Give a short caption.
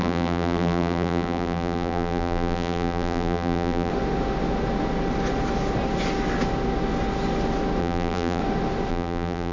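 Steady running noise inside a coach bus's passenger cabin.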